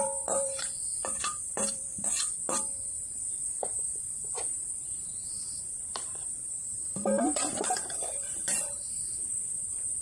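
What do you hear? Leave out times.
Steady high-pitched chirring of field insects throughout.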